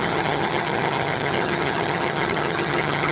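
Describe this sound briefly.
Tractor engine running steadily at idle, an even low hum with a rattle.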